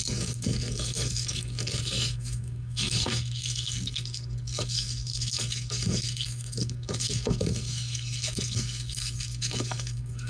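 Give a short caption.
Pieces of costume jewelry being pulled out of a box and handled: metal chains and trinkets clinking and rattling with rustling, in scattered irregular clicks, over a steady low hum.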